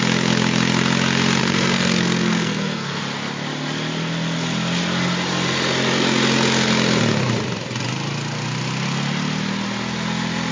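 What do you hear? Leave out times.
Polaris ATV engine revving up and easing off over and over as the quad spins donuts on ice.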